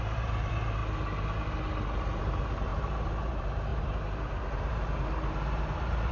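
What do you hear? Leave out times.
Heavy diesel machinery running steadily.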